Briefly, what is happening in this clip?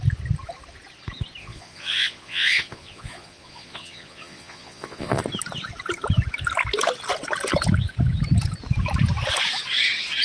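Shallow stream water splashing and trickling as a tuna is rinsed and handled in it by hand, with scattered short splashes.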